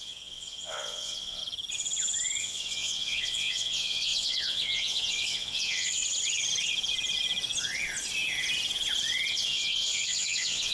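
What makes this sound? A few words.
insects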